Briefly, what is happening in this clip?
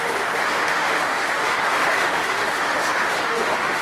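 Audience applauding.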